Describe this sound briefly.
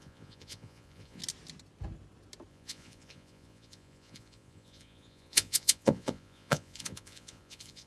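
Red automatic wire strippers gripping and stripping the insulation off the cores of a three-core mains flex, giving sharp clicks.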